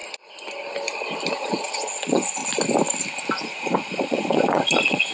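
Water dripping and splattering in quick, irregular drops from a leaking Febco 765 backflow preventer (pressure vacuum breaker). The owner puts the leak down to a failed internal rubber O-ring or washer-style seal.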